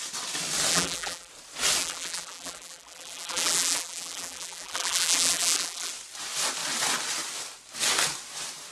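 Plastic wrapping crinkling and rustling in irregular bursts as it is pulled and bunched off a rolled foam mattress.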